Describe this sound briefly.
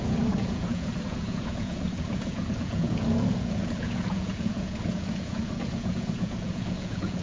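A small boat's motor running steadily under way, with water rushing and splashing along the hull.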